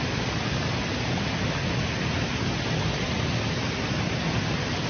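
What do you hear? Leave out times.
Water pouring over a low concrete weir, a steady rushing.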